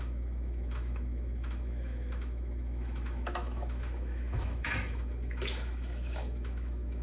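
Scattered light clicks and taps of a plastic ladle against a canning funnel, glass jar and pan while hot marmalade is ladled into the jar, the loudest tap about four and a half seconds in. A steady low hum runs underneath.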